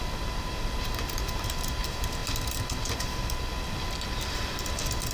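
Typing on a computer keyboard: irregular keystroke clicks, some in quick runs, as a command line is entered. Underneath runs a faint steady high whine from the computer.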